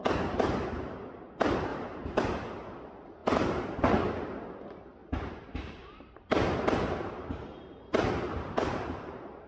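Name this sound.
fireworks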